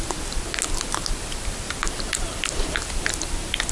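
Close-miked soft clicks and crackles, irregular, a few a second, as in an ASMR trigger.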